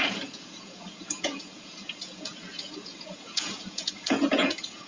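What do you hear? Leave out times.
Steel slotted spoon clinking and scraping against a frying pan in irregular strokes as lauki koftas are gently turned in hot oil, over the faint steady sizzle of deep-frying.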